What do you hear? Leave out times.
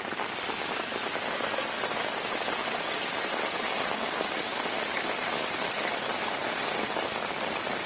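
Steady rain falling on wet grass and pavement, an even hiss that grows slightly louder as the rain picks up.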